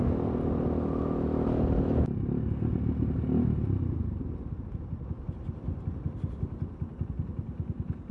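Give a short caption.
Motorcycle engine running steadily at cruising speed, with heavy wind rumble on the microphone.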